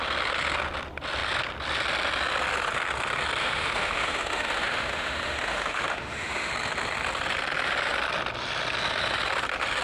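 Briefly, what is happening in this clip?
Small 1:24-scale 4WD RC car running, its little tyres scraping and rolling over rough asphalt in a steady gritty noise with short breaks now and then.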